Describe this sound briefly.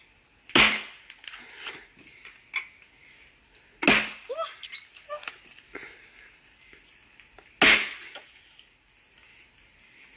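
Axe blows splitting a log, each a sharp wooden crack.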